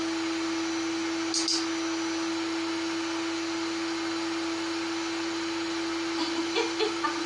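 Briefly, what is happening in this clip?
Canister vacuum cleaner running steadily with a constant hum.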